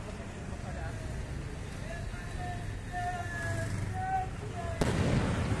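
Crowd voices over a low background rumble, then an aerial firework bursts with a sudden bang about four and a half seconds in, followed by crackling.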